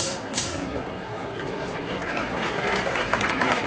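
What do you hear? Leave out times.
Street crowd.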